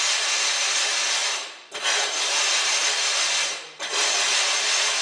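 An aluminum oxide water stone being rubbed flat against an abrasive flattening surface: a steady, loud scraping that breaks off briefly twice, about one and a half and three and a half seconds in.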